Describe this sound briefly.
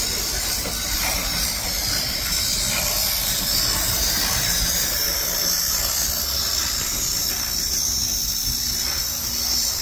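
Märklin Z-scale BR 50 model steam locomotive running along the track: a steady whir and gear rattle from its tiny motor and drive.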